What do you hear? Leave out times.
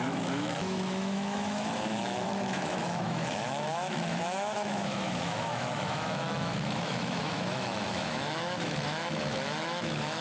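Several demolition derby cars' engines revving at once, their pitches rising and falling over one another, with the occasional knock of cars colliding.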